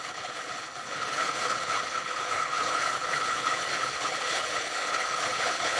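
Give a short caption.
Motorcycle running steadily at road speed, a held engine and drivetrain whine over wind noise.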